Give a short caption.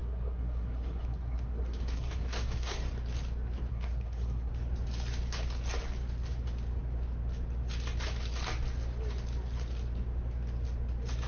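Foil wrappers of Panini Certified football card packs crinkling and tearing as a pack is handled and ripped open, in scattered short crackles over a steady low hum.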